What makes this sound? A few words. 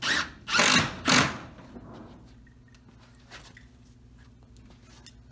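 cordless drill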